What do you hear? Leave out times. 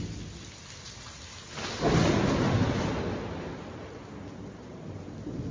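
Heavy rain falling steadily on a swimming pool and its concrete deck during a thunderstorm.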